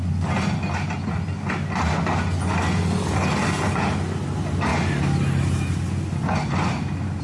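Liugong 922D tracked excavator working: its diesel engine runs with a steady low hum under hydraulic load while the bucket digs and lifts soil, giving several short bursts of scraping and clanking.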